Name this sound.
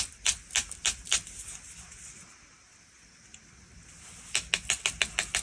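water brush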